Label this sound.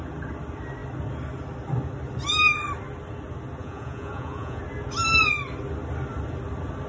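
cat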